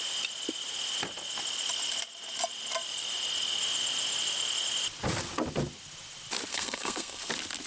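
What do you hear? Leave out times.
Camping gear and food being handled on a pickup's tailgate: scattered knocks, clunks and rustles.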